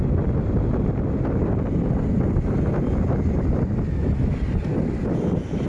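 Wind rushing over the microphone on a moving motorcycle, mixed with the motorcycle's running noise and road traffic.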